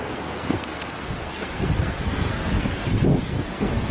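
Wind buffeting the microphone in irregular low gusts that grow stronger about halfway through, over a steady rushing hiss.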